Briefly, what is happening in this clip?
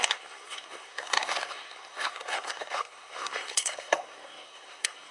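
Plastic packaging crinkling and crackling in the hands as it is unwrapped, with irregular sharp clicks and light clinks against a china plate.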